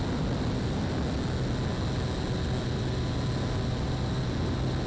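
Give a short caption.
Steady, loud rush of wind and propeller-motor hum from a radio-controlled SR22 model airplane in flight, picked up by the camera's microphone on board the plane.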